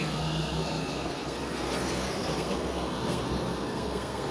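Heavy tanker truck's diesel engine running with tyre and road noise as it drives past, steady throughout. A few bird chirps sound over it.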